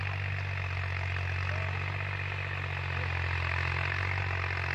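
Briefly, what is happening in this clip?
Tractor engine running steadily under load as it pulls and drives a 10-foot Sonalika rotavator tilling a stubble field, a constant low drone with a grinding, noisy wash above it.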